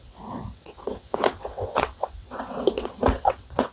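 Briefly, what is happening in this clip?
Close-miked chewing of a mouthful of vanilla ice cream cake, heard as a run of irregular sharp mouth clicks.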